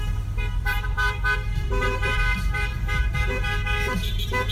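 Car horns honking in short, repeated toots at more than one pitch, over the steady low rumble of road and engine noise inside a moving car.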